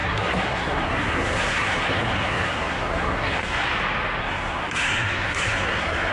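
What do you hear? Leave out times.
Ice hockey play: a steady hiss of skates and rink noise, with several sharp clacks of sticks and puck spread through.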